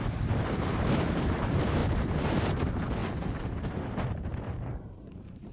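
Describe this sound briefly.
Wind buffeting the camera microphone over the continuous rattle and clatter of a Canyon Torque full-suspension mountain bike bouncing downhill at speed over roots and rocks.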